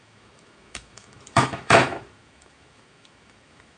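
Small blade cutting through the tape on a taped bundle of trading cards: a faint click about a second in, then two sharp clicks in quick succession, followed by quiet handling.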